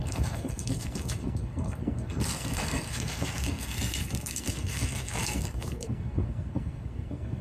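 Thin disposable plastic gloves crinkling as they are handled and pulled off the hands: a dense, crackly rustle that builds about two seconds in and stops about five and a half seconds in.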